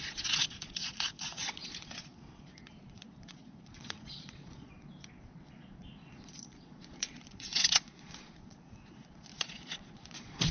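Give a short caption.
Dry, papery onion skin crackling and tearing as an onion is trimmed with a kitchen knife and peeled by hand on a plastic cutting board, with scattered sharp taps.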